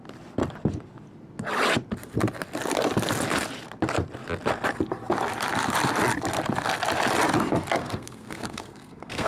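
A cardboard trading-card hobby box being opened and its foil-wrapped packs pulled out and stacked: rustling, crinkling and tearing of cardboard and foil wrappers, starting about one and a half seconds in after a couple of light knocks.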